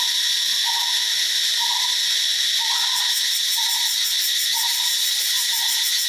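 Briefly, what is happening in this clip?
Steady high-pitched insect chorus with a fine rapid pulse.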